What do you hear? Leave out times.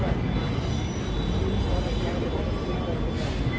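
Elevated subway train running on steel rails, with a steady low rumble and several high wheel-squeal tones that fade in and out.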